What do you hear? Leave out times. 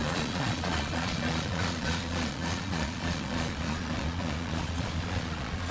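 Freight train cars rolling past close by: covered hoppers, boxcars and double-stack well cars give a steady rumble and wheel-on-rail noise.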